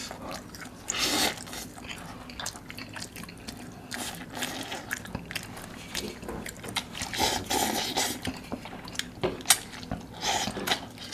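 Close-up wet slurping and chewing of saucy instant ramen noodles eaten from a cup with chopsticks, in irregular short bursts.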